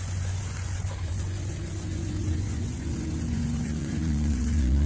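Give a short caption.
Water spraying from a garden hose nozzle onto an air-conditioner condenser unit, a steady hiss of spray spattering on the casing and coil fins.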